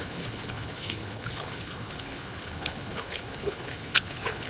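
People eating rice and chicken curry by hand: quiet chewing with scattered small clicks, a sharper click about four seconds in.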